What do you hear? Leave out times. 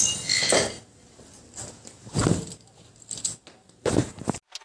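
Rustling and handling noise from clothes and the phone being handled.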